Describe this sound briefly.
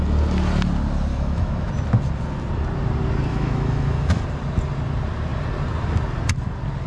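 Large knife cutting and trimming palmyra palm fruits, giving sharp knocks and clicks at irregular intervals, over a steady low rumble of road traffic.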